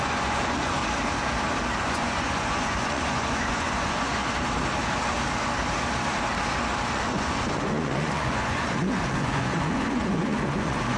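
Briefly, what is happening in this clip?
Canadian National diesel-electric locomotives running with a steady rumble and a faint whine.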